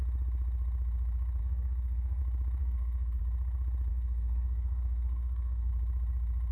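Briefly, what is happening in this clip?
Honda Rancher ATV engine idling, a loud, steady low rumble with a fast even pulse, picked up through the GoPro mounted on its front rack.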